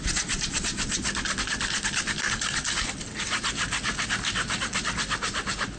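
Watermelon pieces rubbed quickly back and forth against a fine metal mesh strainer, a rhythmic scraping of several strokes a second with two short breaks, as the flesh is pressed through to make juice.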